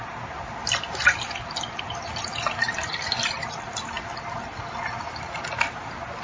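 Water poured from a plastic container into a glass jar, splashing and trickling onto the rocks and leaves inside. It starts about half a second in and stops just before the end.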